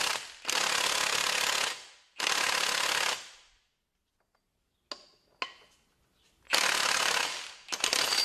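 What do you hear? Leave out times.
Impact wrench hammering the nut onto the clutch shaft in bursts.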